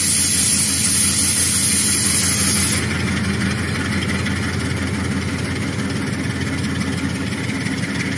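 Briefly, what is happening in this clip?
Pair of GE U20C diesel-electric locomotives running under load at low speed as they haul a loaded freight train, a steady deep engine note with a rumble.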